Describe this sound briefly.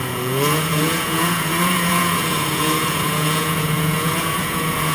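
Snowmobile engine running at a steady cruising speed, its pitch dipping and picking back up a few times.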